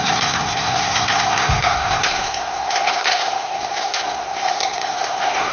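Small round paper scraps sprinkled by hand onto a desk, landing as faint, irregular light ticks.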